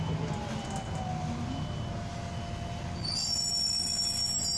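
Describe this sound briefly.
Interior noise of an Irisbus Citelis 10.5 m CNG city bus under way: a steady rumble of engine and road.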